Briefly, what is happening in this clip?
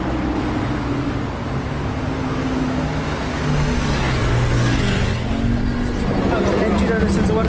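Supercar engines accelerating past in street traffic, their pitch rising and falling.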